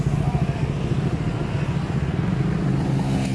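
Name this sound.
motorcycle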